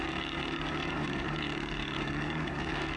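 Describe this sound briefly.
Motorcycle engine running steadily under way, its pitch dipping and rising a few times as the throttle eases and opens.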